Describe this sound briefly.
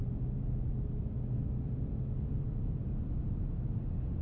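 Dodge Ram 1500's 5.7-litre Hemi V8 under hard acceleration.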